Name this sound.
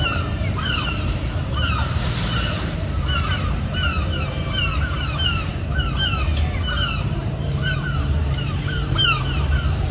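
seagull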